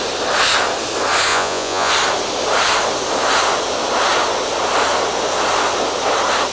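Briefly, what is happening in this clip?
Compressed-air jet hissing loudly from a blower tube as it holds a golf ball aloft.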